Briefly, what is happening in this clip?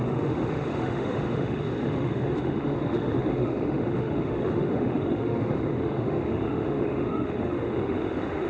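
A train running along an elevated railway line.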